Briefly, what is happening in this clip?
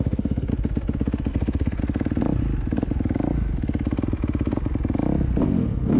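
Motocross bike engine catching and running.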